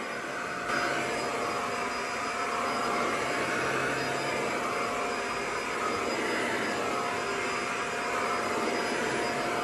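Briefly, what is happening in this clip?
Corded stick vacuum cleaner running steadily with a steady whine as it is pushed back and forth over carpet.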